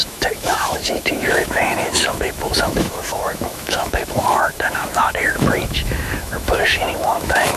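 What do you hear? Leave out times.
A man whispering in short phrases, the hushed talk of a hunter on stand.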